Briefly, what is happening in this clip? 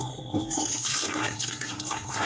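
Water splashing and pouring in irregular bursts, with a few sharp knocks.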